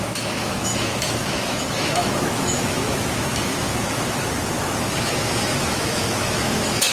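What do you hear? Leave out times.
A hydraulic ram's pump runs with a steady hiss while pressing a steel pin into a brace connection, with a few sharp metal clicks.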